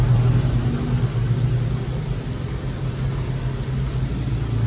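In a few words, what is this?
rumble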